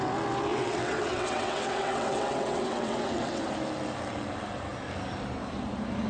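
Several vintage modified race cars running at speed around an oval track, their engines blending into one steady drone. The sound eases a little past the middle and builds again near the end.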